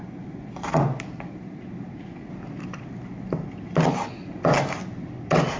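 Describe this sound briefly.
Cleaver chopping cabbage on a wooden cutting board.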